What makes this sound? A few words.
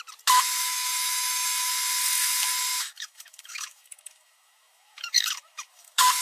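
lathe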